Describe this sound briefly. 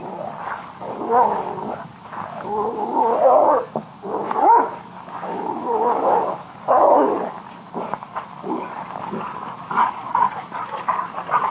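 German Shorthaired Pointer play-barking.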